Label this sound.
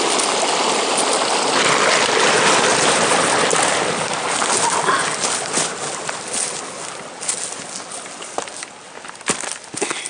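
creek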